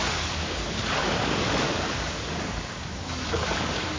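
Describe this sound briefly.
Surf washing onto a sandy beach, a steady rush that swells and fades.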